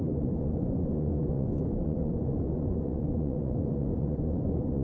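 Cabin noise of an Airbus A321-231 in flight: the steady low rumble of its IAE V2500 turbofans and the airflow over the fuselage, heard inside the cabin at a window seat, with a faint steady hum under it.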